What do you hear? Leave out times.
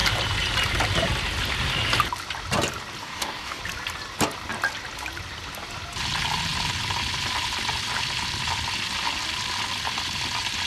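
Hands swishing lettuce leaves and cucumbers through water in a metal basin, splashing and sloshing with small knocks.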